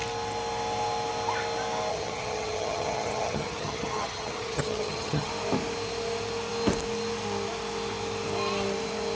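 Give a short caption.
Vacuum cleaner running with a steady motor whine while its hose nozzle sucks up a pile of sequins, beads and small crunchy bits, which crackle and click as they go up the hose.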